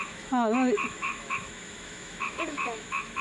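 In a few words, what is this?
frog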